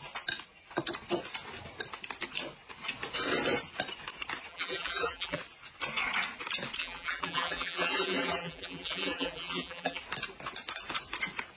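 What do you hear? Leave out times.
Two people slurping and chewing noodles in loud, wet gulps, with occasional clicks of chopsticks against ceramic plates.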